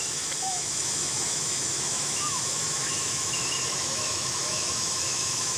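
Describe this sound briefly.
Steady outdoor ambience: a high, even insect drone with scattered faint short chirps.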